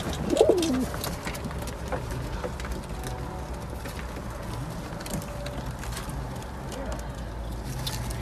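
Domestic pigeons cooing faintly, with one louder call about half a second in.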